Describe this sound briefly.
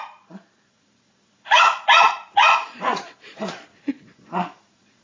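Small dog barking sharply in bursts of two to four quick barks.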